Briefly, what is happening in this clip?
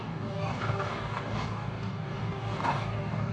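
Hitachi demolition excavator's diesel engine running steadily, with irregular bursts of crunching and clattering as its grab breaks up and drops timber and rubble.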